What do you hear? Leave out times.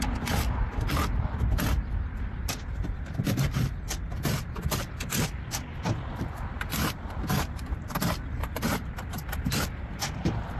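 Irregular metallic clanks and clinks as the sheet-metal casing and panels of a rooftop air-conditioning unit are handled and worked loose by hand, over a steady low rumble.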